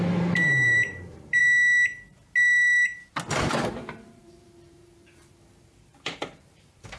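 Microwave oven hum that cuts off about half a second in, then three half-second beeps as the timer reaches zero, followed by a louder clunk of the door opening and a couple of faint clicks.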